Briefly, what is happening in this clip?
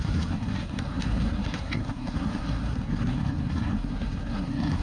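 A 4x4's engine running at low speed, heard from inside the cab as a steady low rumble, with occasional knocks and rattles as the vehicle bumps over a rough, rutted track.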